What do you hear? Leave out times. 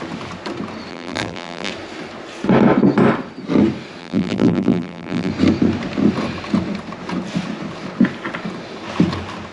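Handling noise of electrical wiring work: lineman's pliers twisting copper wires together and plastic wire nuts being screwed onto the splices, with irregular clicks, scrapes and plastic rattles from the thermostat body.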